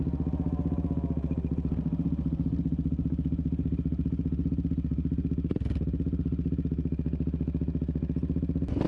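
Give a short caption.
Sport ATV engine running steadily while cruising.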